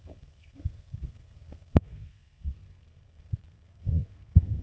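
Handling noise from a smartphone held close to its microphone: soft low thumps and knocks scattered through, with one sharp tap about two seconds in.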